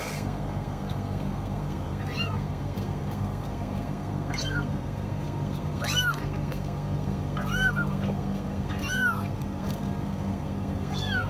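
Kitten mewing six times, high-pitched cries about every two seconds, each rising and then falling in pitch.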